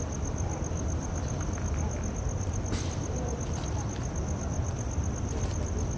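A cricket chirping in a rapid, even pulse, over a steady low rumble of idling emergency vehicles.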